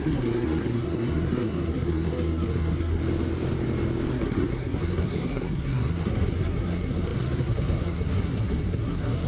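Suzuki SV650 V-twin motorcycle engine running steadily at a constant cruising speed, with wind and road noise.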